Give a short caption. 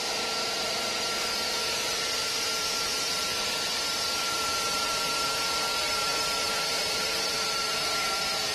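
Bridge saw's circular stone-cutting blade sawing through a granite slab: a loud, steady cutting noise with one high tone held throughout.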